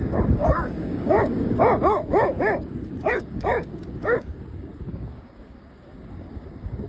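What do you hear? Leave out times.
Dogs barking.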